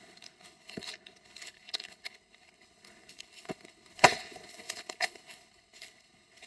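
Dead wooden sticks knocking and cracking: scattered light clicks, then one sharp crack about three and a half seconds in, followed by two smaller knocks.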